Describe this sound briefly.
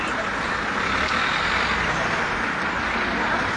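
Steady street noise with a vehicle running, and faint voices in the background.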